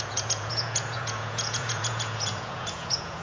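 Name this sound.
bird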